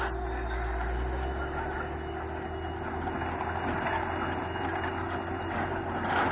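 Truck-mounted borewell drilling rig running loud and steady while drilling, its engine note shifting about one and a half seconds in, over the rushing hiss of mud and water being blown out of the borehole. The rush grows louder just before the end.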